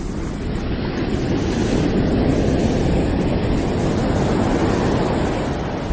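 Steady, even rush of running water, loudest in the low range, with no breaks.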